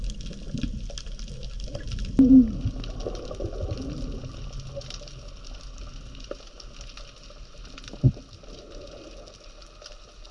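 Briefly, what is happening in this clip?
Underwater sound heard through a camera housing mounted on a speargun as the diver moves along the bottom: a low muffled rumble of water with scattered faint clicking and crackling, and a few soft knocks.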